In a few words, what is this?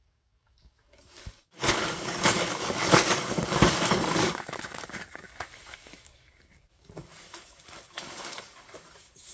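rustling leaves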